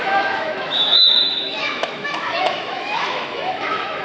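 Players' and spectators' voices echoing in a gymnasium, with a referee's whistle blown once, a steady shrill tone, about a second in. A few sharp knocks of the volleyball bouncing on the hard floor follow.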